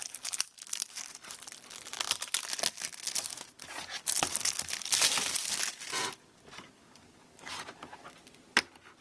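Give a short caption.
Plastic shrink-wrap being torn and crumpled off a DVD box set: irregular crinkling and crackling.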